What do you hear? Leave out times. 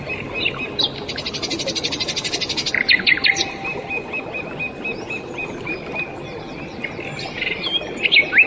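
Songbird singing.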